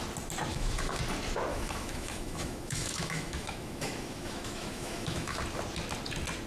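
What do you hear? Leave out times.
Typing on a computer keyboard: irregular key clicks in short runs, over a faint steady hum.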